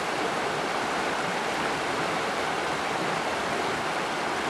Pont d'Outrelepont, Malmedy, Belgique - Warche river
River is quite high.
Tech Note : Sony PCM-D100 internal microphones, wide position.
Wallonie, België / Belgique / Belgien